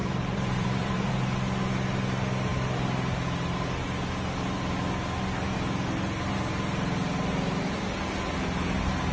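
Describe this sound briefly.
A steady low motor drone with a faint steady whine above it runs throughout.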